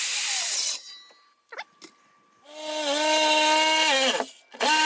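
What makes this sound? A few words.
power tools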